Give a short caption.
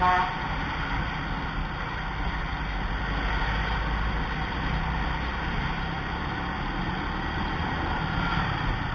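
Steady road and engine rumble from driving close behind a bus, with wind on the microphone.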